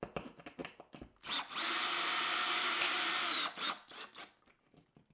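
Cordless drill driving a wood screw through a metal L bracket into a drywall anchor. A few clicks and knocks come first, then the motor runs steadily with a high whine for about two seconds, followed by a couple of short bursts on the trigger.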